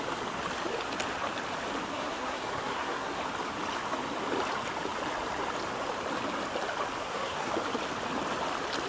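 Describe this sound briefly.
Shallow river current running steadily over a riffle, an even babbling rush of water.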